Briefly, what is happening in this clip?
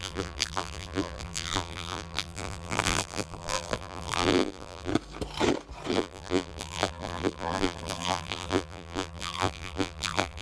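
Close-miked biting and chewing of a block of compressed shaved ice, crushed between the teeth in rapid, irregular crunches.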